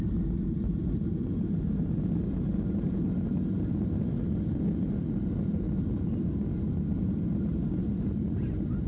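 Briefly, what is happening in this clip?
Steady low rumble of a Boeing 737 slowing on the runway after touchdown, heard from inside the cabin, with its ground spoilers raised.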